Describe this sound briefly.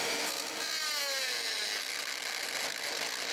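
Dremel rotary tool with a grinding stone running against an aluminium 4B12 cylinder head, opening out a head-stud hole so a socket will fit, over the steady rush of a shop vacuum pulling away the chips.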